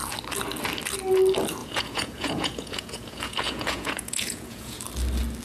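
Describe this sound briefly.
Close-miked eating of bhajiya pav, toasted bread with onion fritters inside: irregular crisp crunches and chewing throughout.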